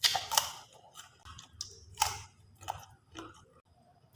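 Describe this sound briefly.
Close-up eating sounds: chewing and smacking in irregular short bursts.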